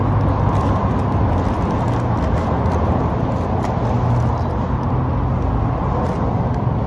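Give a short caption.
Steady low rumble of vehicle noise, even in level throughout, with a few faint clicks and rustles of food being handled and eaten close to the microphone.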